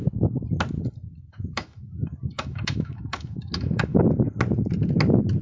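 Bamboo roof-frame poles knocking and creaking as people climb and work on them: a dozen or so sharp, irregular clicks and knocks. Underneath is an uneven low rumble of wind on the microphone.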